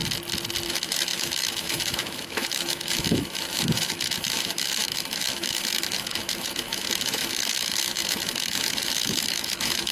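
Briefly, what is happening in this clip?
Steady road and wind noise from riding a bicycle along a lane, broken by several short, low rumbles of wind on the microphone.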